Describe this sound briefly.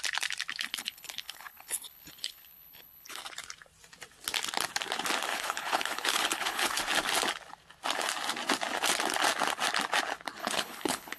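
Foil packaging crinkling and crackling in bursts as hands handle a bag of dry, crushed Ppushu Ppushu snack noodles and squeeze a small seasoning packet over them.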